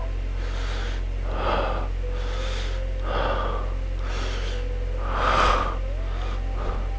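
A man's heavy, laboured breathing and gasps, about one breath a second: the pained breathing of a wounded man.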